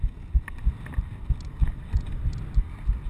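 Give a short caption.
Mountain bike riding fast over a rough dirt trail, heard from a chest-mounted camera: a steady low rumble of wind buffeting the microphone, with frequent sharp knocks and rattles as the bike hits bumps and rocks.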